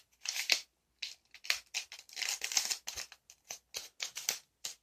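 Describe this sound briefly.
A sheet of origami paper being folded and creased by hand, making irregular crinkling and rustling.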